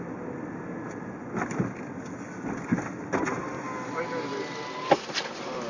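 Steady running noise inside a slow-moving car, broken by several sharp clicks and knocks, the loudest about five seconds in. A steady tone sounds for under two seconds shortly before that knock.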